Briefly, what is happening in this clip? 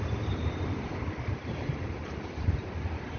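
Road traffic on a city street, cars driving past, with wind rumbling on the microphone.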